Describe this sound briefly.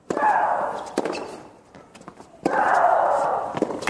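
A tennis point on a hard court: sharp racket strikes on the ball with a player's loud grunts.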